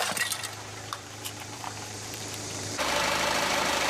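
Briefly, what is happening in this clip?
A car engine running at low speed while a tyre rolls over plastic toys, with about six bursts of sharp plastic cracking and crunching that are the loudest sounds.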